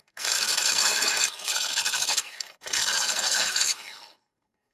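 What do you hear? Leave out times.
Angle grinder grinding the protruding hot-staple ends flush on a polyethylene skid plate, in three short passes, each trailing off as the grinder is let off.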